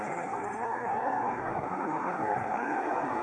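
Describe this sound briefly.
A vehicle passing close by: a steady rumble that grows louder.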